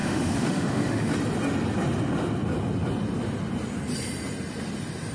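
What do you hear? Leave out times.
Double-stack intermodal freight cars rolling past on curved track: a steady rumble of wheels on rail with some wheel squeal and rail clicks.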